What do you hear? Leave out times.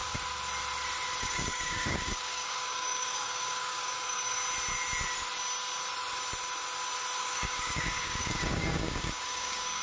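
Electric angle grinder running steadily with a constant whine, its abrasive disc grinding the steel cutting edge of an ID card punch die to sharpen it.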